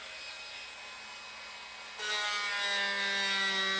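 Handheld rotary tool running and cutting a notch into the plastic case of a garage-door remote. It starts at once; about two seconds in it gets louder as the bit bites into the plastic, its pitch sagging slightly under the load.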